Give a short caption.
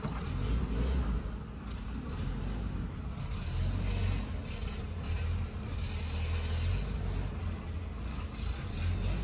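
A WWII military jeep's four-cylinder flathead engine running and revving unevenly as the jeep is driven slowly out of the workshop, heard from the driver's seat with some body rattle.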